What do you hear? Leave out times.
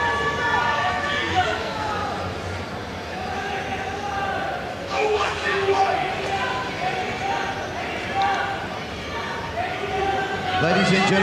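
Indistinct voices over a steady background crowd murmur, no single speaker clear.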